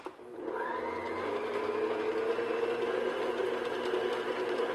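Electric stand mixer switched on with a click, its motor spinning up within the first second and then running steadily at medium-low speed, the paddle attachment beating butter and sugar in a glass bowl.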